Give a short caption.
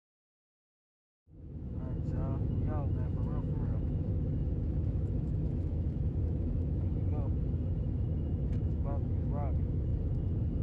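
Jet airliner's engines and runway rumble heard from inside the cabin during the takeoff roll.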